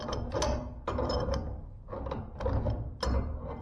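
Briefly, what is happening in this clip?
Pipe wrenches turning a threaded gas-pipe tee loose.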